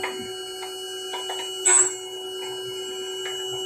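End mill sharpening machine running with a steady motor hum while a three-flute end mill in its collet holder is turned against the grinding wheel for a final pass over the cutting edges. Faint scrapes and clicks run throughout, with one brief, sharp grinding sound about halfway through.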